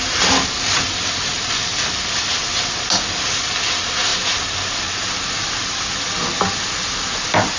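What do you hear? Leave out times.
Peeled eggplant strips sizzling steadily in a frying pan while a wooden spatula stirs and tosses them, with scrapes and sharp knocks against the pan.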